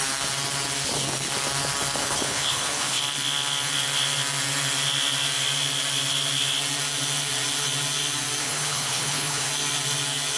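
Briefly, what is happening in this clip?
Multirotor drone's electric motors and propellers running close to the camera it carries: a steady hum and whine over a hiss.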